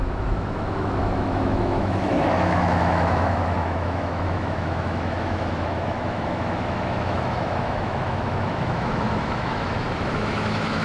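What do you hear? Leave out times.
Fire engine and road traffic going by.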